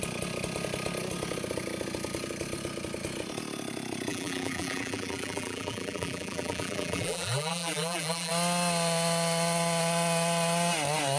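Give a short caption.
Stihl 382 two-stroke chainsaw idling.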